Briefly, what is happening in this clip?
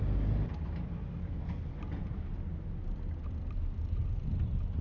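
Road noise heard from a moving bicycle: an uneven low rumble of traffic and air movement that swells and eases, with a few faint clicks.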